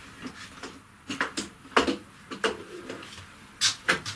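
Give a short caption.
Irregular knocks, clicks and rustling of bags and clothes being handled while packing up in a small boat cabin.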